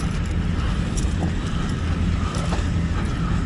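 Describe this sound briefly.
Boat motor running steadily with a low rumble, with wind on the microphone.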